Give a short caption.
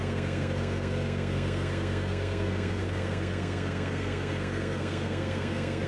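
Compact excavator's diesel engine idling steadily, its low note shifting slightly now and then.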